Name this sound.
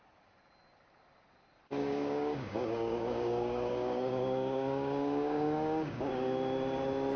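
motorcycle engine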